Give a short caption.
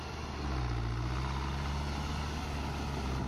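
Mahindra Arjun Novo 605 DI-i 4WD tractor's four-cylinder diesel engine working under load as the tractor drives through deep paddy-field mud. The engine note rises briefly a few times.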